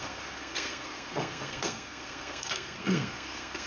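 Several short metallic clicks and knocks as a copier's primary charger assembly, a long metal rail unit, is handled and set back in place on the machine.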